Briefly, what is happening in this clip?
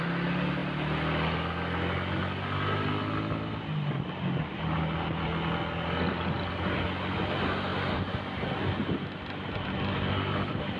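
Motorcycle engine running while riding through heavy city traffic, its pitch shifting a few times as the rider eases off and speeds up again, with the noise of buses and cars alongside.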